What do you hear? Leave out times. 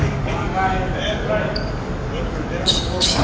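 Basketball bouncing on a gym floor: a few sharp dribbles.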